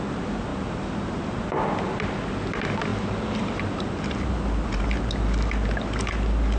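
A metal spoon knocking against a plastic tub, with one sharp knock about one and a half seconds in and then lighter clicks and ticks as it stirs melted coconut oil. A low rumble sits underneath in the second half.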